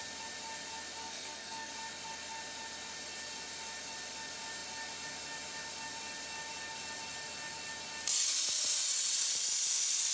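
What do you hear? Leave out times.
CNC plasma cutter's torch firing and cutting metal plate.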